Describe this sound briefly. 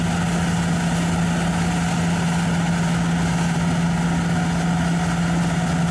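Don-1500 combine harvester at work, its diesel engine running steadily under load with a deep even hum, over the rush of the threshing gear and straw being thrown out behind.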